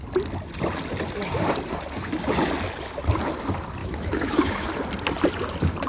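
Kayak paddling on calm water: small, irregular splashes and drips from paddle blades over a steady wash of water against the hulls.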